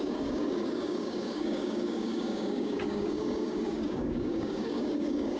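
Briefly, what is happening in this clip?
Razor Crazy Cart electric drift kart driving, its motor whine slowly rising and falling in pitch with speed over a steady, loud, noisy rumble.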